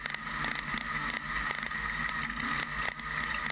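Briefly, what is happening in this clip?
Modified production speedway car's engine running hard at racing speed, heard from inside the car as a loud, steady drone, with frequent short knocks and rattles.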